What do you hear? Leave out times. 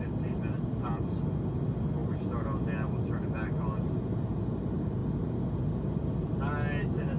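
Steady cabin drone of a Boeing 757-200 in cruise, from engine and airflow noise.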